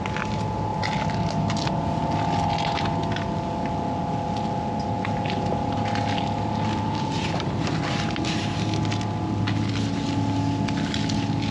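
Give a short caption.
Jaguar F-Type R75's supercharged 5.0-litre V8 idling steadily, with a constant higher tone over the idle and scattered light clicks and taps.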